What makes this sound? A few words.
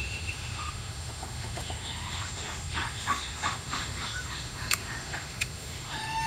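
chicken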